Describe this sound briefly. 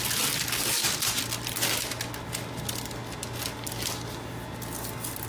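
Brown masking paper crinkling and masking tape being pulled and torn, in several short bursts over a steady low hum.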